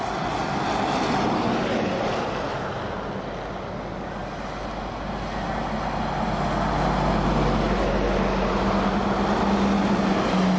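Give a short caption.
Heavy trucks passing one after another on a wet road.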